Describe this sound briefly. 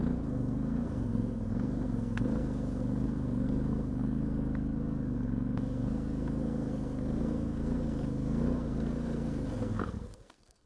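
Yamaha Ténéré 700's parallel-twin engine running at low revs in first gear as the motorcycle crawls through deep loose pebbles, with the tyres crunching and scraping over the stones.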